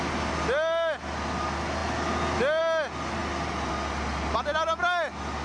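A Shacman X3000 tractor unit's diesel engine running with a steady low drone as the truck moves slowly. Over it, a voice calls out a long rising-and-falling 'deh' about every two seconds, with a quicker run of short calls near the end.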